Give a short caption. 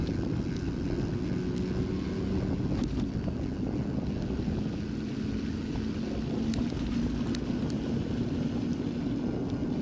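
Steady rush of wind on the action camera's microphone as a mountain bike coasts fast down a wet road, with tyres hissing through the water on the tarmac.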